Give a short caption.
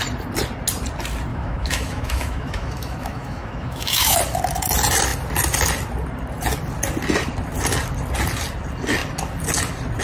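Crunchy biting and chewing of green papaya salad and raw vegetables.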